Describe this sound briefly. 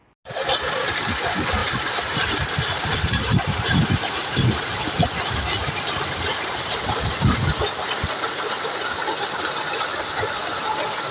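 An irrigation tubewell pumping: water gushing from the outlet pipe into a concrete tank, over the steady mechanical run of the pump.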